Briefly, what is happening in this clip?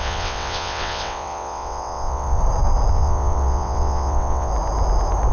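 Insects chirping.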